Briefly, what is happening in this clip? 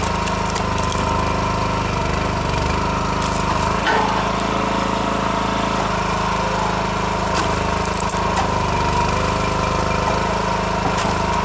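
Timberwolf TW-5 log splitter's gas engine running steadily, with a few sharp knocks from the wood now and then.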